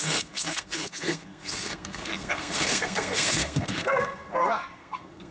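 A knife sawing back and forth through a polystyrene foam cooler lid, making irregular rasping strokes about two or three a second. The strokes die away about three and a half seconds in.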